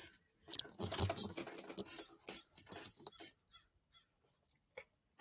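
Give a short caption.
A flock of crows calling, mostly faint and scattered.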